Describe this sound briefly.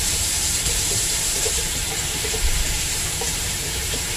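Kitchen tap running steadily into the sink while something is rinsed under it, with a couple of brief knocks.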